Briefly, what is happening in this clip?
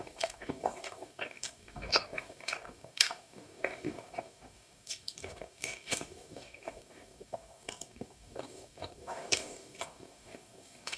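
A person biting and chewing food close to the microphone: quiet, irregular small crunches and mouth clicks.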